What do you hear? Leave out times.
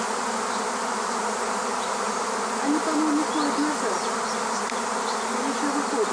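A honeybee swarm issuing from its hive: the steady hum of a mass of bees in flight, with single bees buzzing close past now and then. One sharp click late on.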